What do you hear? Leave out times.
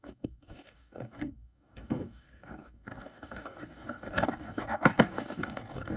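Foil booster-pack wrappers crinkling as the packs are handled and laid down.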